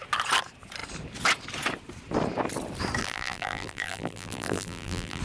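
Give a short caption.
Wooden pallet being broken apart with hand tools: many sharp knocks of metal on wood and loose boards clattering as they are pulled off and dropped.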